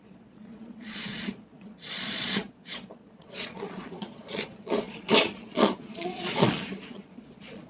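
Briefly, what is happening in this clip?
A toddler eating.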